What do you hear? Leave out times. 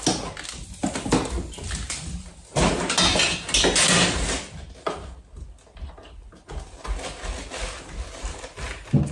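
Handling noises: rustling, clicks and knocks as an installation tester and its test leads are taken from a fabric tool bag and clipped onto a consumer unit.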